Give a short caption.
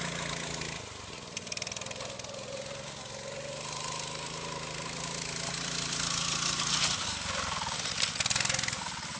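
Harbor Freight Predator 212 single-cylinder four-stroke engine on a go-kart, revving up and easing off again and again as the kart is driven.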